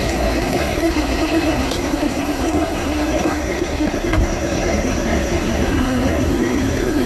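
Motorhome slide-out motor running steadily as the slide room retracts, a constant hum with a couple of faint knocks from the moving slide, one about two seconds in and one about four and a half seconds in.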